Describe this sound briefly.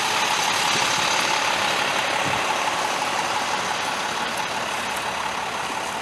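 The 6.0-litre V8 turbo diesel of a 2004 Ford F550 Super Duty bucket truck running steadily at idle.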